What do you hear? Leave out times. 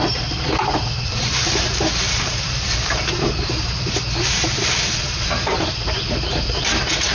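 Bowls clinking and knocking against each other and against bamboo shelf slats as they are lifted from a plastic basket and set down one after another, in irregular runs of short clinks.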